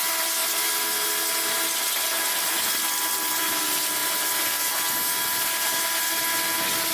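Electric pressure washer running steadily: a constant pump whine over the hiss of the water jet blasting grime off a car's rear subframe and differential.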